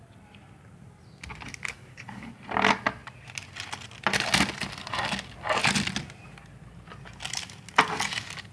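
Plastic packaging crinkling and rustling in irregular bursts as a plastic toy-truck container and plastic-wrapped sticks of coloured modelling dough are handled, starting about a second in.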